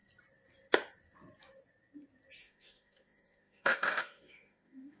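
A metal spoon clinking against a ceramic plate: one sharp knock about a second in, then a short clatter just before four seconds.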